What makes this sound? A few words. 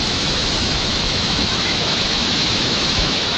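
river rapids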